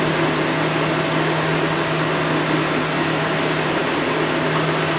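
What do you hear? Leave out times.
Steady low electrical or mechanical hum with a hiss behind it.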